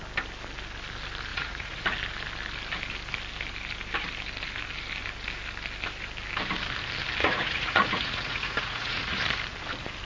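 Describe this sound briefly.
Bacon sizzling and crackling in a frying pan.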